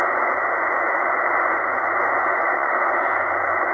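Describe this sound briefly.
Tecsun H-501x shortwave receiver tuned to 7268 kHz lower sideband, giving out a steady rushing static with no voice coming through. The static has no highs, cutting off sharply above about 2 kHz.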